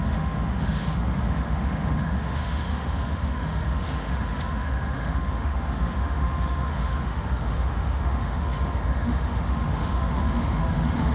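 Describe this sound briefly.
Freight diesel locomotives running at slow speed as they approach and pass, a deep low rumble that grows gradually louder, with a faint steady whine above it.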